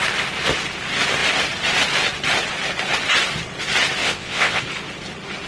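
Bubble wrap and plastic wrapping crinkling and rustling as a part is unwrapped by hand, a busy stream of small irregular crackles.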